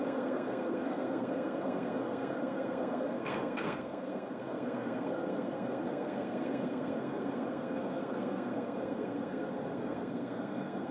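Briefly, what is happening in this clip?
A steady machine-like hum with a few sharp clicks and knocks, about four in all.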